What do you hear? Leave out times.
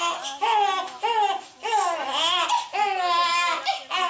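Newborn baby crying.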